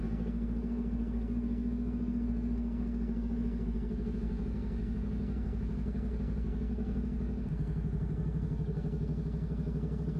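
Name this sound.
motorcycle engine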